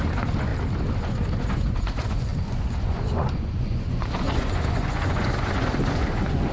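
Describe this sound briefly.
Wind rumbling on the microphone and the rolling rumble of a mountain bike riding down a trail, with rattles and clicks from the bike.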